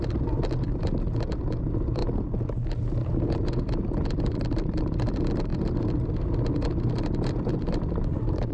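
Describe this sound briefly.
Loud, steady rumble of wind and movement on a GoPro's body-worn microphone as it moves along a rocky trail, with many short knocks throughout.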